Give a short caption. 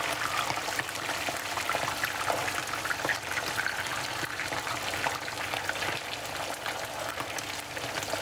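Whole mackerel-like sea fish frying in hot oil in a nonstick pan: a loud sizzle with fine crackling that starts suddenly as the first fish goes in and keeps on steadily while more fish are laid in one by one with tongs.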